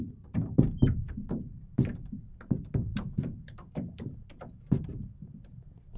Midnight at the canoe pontoon
Recorded on a late night bicycle ride around Chuncheon lake. There is a small canoe hire business where the wooden craft are moored for the night. There was a slight breeze and lake surface was in motion, setting the canoes to knock against each other and the wharf itself. Thanks to the late hour, what is normally a noisy place was relatively free from engine sound. In the distance can be heard a 소쩍새 (Scops owl (?)).